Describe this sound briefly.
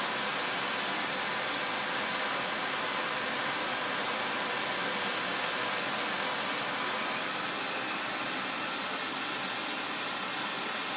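Steady hiss of a MAPP-gas turbo torch flame playing on a copper pipe joint as it is heated and brazed with phosphor-copper rod.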